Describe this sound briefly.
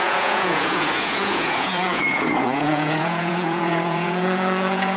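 Rally car engine accelerating hard through the gears. The pitch climbs in each gear and drops sharply at each of about four upshifts.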